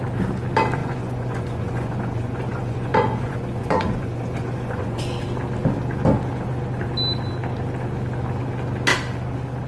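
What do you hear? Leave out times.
Cream sauce bubbling in a stainless steel pot as it boils down to reduce, over a steady low hum. A wooden spoon stirring gives irregular sharp knocks against the pot, a dozen or so spread through.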